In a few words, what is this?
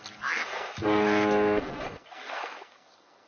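ship horn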